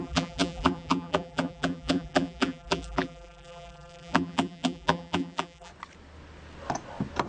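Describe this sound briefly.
Hammer striking a hand tool set against a wooden boat's plywood hull, to work out one of the boat's original galvanised nails.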